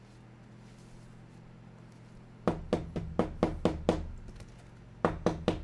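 Sharp knocks on a hard surface: a quick run of about seven, roughly five a second, then three more near the end.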